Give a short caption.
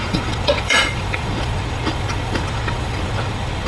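A few clicks of a metal fork against a ceramic plate.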